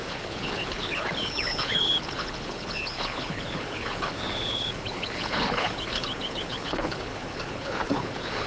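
Birds chirping outdoors: short high whistled notes and quick trills of repeated notes. A single sharp knock about six and a half seconds in is the loudest sound.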